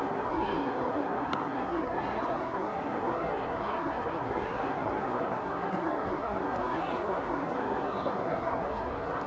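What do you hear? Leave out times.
Indistinct voices over a steady background noise.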